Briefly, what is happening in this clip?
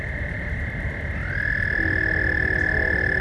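Frogs calling in a steady high-pitched trilling chorus.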